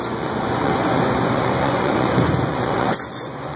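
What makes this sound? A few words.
brake clips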